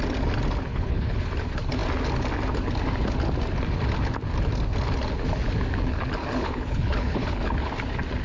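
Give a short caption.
Mountain bike ridden along a rocky dirt singletrack, heard from a handlebar-mounted camera. Wind buffets the microphone, the tyres rumble over dirt and stones, and the bike rattles, with occasional sharp clicks and knocks.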